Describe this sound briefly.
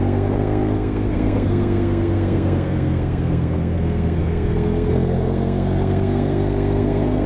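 KTM motorcycle engine under way, its pitch rising and falling as the throttle is rolled on and off through bends.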